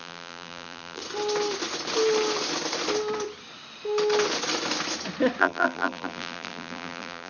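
Loose 2x2 plastic LEGO bricks clattering and rattling as the blade of a LEGO Technic Cat D11 bulldozer shoves them across a table, in two spells with a short pause between, mixed with brief repeated hums of the model's electric motors.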